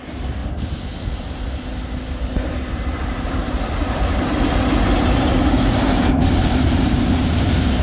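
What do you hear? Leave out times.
ONCF E-1100-series electric locomotive approaching and passing below with a low hum.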